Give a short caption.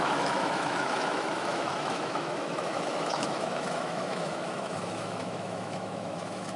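Isuzu MU-X's 4JJ1 turbo-diesel engine running at low revs as the 4WD crawls slowly over sandstone rock on a bush track, its note swelling and easing with the throttle. There are a few sharp clicks along the way.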